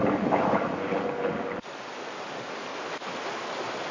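A distant MD 500 helicopter hums over wind and river noise for about two seconds, then a sudden cut to rushing shallow river water and splashing as people wade across in boots.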